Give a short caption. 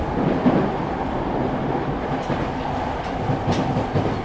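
Running sound inside a JR East E217 series motor car (Mitsubishi GTO-VVVF inverter, MT73 traction motors) travelling at line speed. A steady motor and gear hum sits over wheel-on-rail rumble, with scattered clicks from rail joints.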